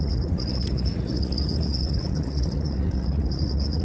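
A steady, high-pitched insect trill with a slight pulse, over a low rumble of wind on the microphone.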